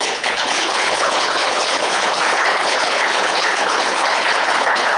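Applause from an audience, with the children clapping too, breaking out suddenly just after the start and holding steady and loud.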